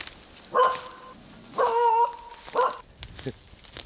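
A small dog barking three times, about a second apart, the middle bark drawn out for about half a second.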